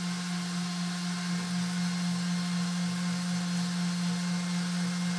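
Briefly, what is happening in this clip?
Stand mixer with a wire whisk whipping a thick cream-cheese and powdered-sugar cream.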